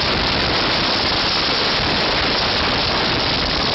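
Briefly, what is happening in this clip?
A motorboat running at speed, its engine noise mixed with heavy wind buffeting on the microphone in one very loud, steady din.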